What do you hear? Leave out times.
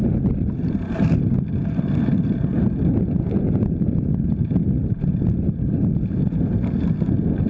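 Wind rushing over the microphone of a camera on a moving folding bike, a steady low rumble with road noise from the tyres on concrete.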